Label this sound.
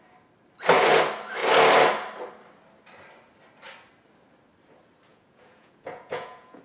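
cordless drill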